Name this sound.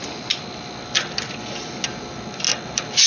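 refrigerant hiss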